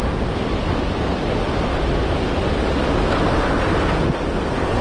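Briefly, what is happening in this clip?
Car driving along a road: steady road and wind noise with a deep rumble.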